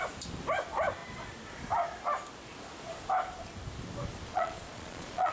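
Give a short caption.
A dog barking in short, high yips, about eight of them, unevenly spaced, over a steady background hiss.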